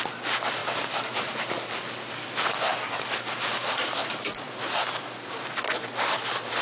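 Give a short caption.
Irregular rustling and scuffing very close to the microphone: a small white long-haired dog rubbing its head and face on a blanket.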